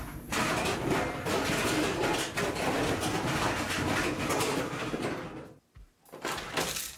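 Hard plastic toy blaster tumbling in a running clothes dryer drum, a dense clatter of knocks and bangs over the drum's rumble. It stops suddenly about six seconds in, followed by a shorter burst of noise near the end.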